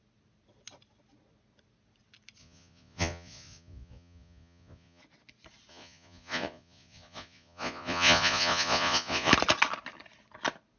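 Hands handling a plastic surprise egg: a sharp plastic click about three seconds in and scattered small clicks, then a couple of seconds of dense plastic crackling and crinkling near the end.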